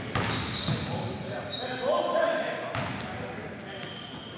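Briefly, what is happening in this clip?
Basketball game on a hardwood gym floor: the ball bouncing, sneakers squeaking in short high chirps, and players' voices, all echoing in a large gym hall.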